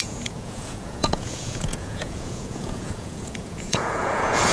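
Jet torch lighter clicked three times: two sharp clicks early on and a third about four seconds in, when it catches and a hiss of flame rises and keeps growing as it is held to the firecracker fuses.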